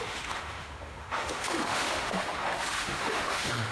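A person swimming in a pool: water splashes as he surfaces, then splashes and sloshes with his strokes, getting louder about one and a half seconds in.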